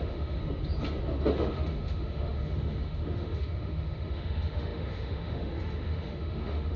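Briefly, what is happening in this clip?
Electric passenger train running along the line, heard from inside the train: a steady rumble.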